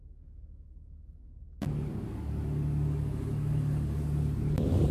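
A low rumble inside a car's cabin. About two seconds in it cuts to a louder, steady drone of the car ferry's engines, with a low hum under a broad hiss.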